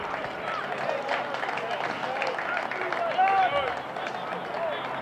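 Shouts and calls from players and spectators at a football pitch, several voices overlapping, with a few short knocks among them.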